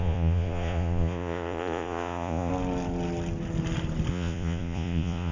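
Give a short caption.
Aerobatic propeller plane's piston engine and propeller running hard overhead.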